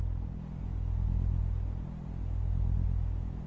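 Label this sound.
music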